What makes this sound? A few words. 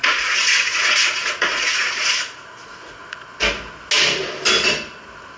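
spoon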